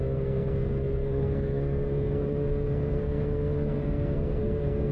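Sport motorcycle engine running at a steady cruise, an even drone that holds one pitch with no revving or shifting, under a steady rush of wind noise.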